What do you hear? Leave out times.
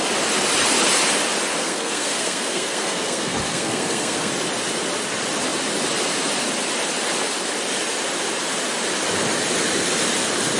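Sea surf breaking and washing over shoreline rocks.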